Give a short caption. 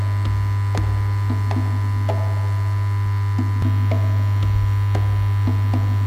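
Steady low electrical-sounding hum.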